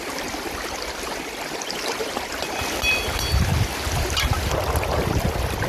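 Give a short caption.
Shallow river water running over stones.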